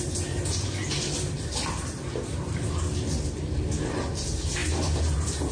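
Shower running: a steady spray of water with irregular splashes.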